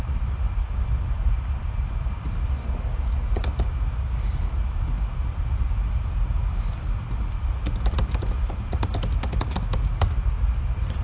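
Computer keyboard keys clicking: a few scattered keystrokes, then a quick run of typing near the end, over a steady low hum.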